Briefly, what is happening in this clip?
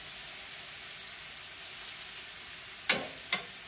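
Ground seasoned chicken breast sizzling steadily on a flat-top griddle over a propane turkey-fryer burner.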